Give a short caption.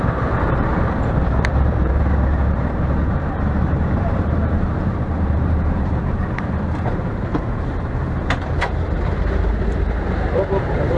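Engine and road noise of a city BRT bus under way, heard from inside the cabin as a steady low rumble.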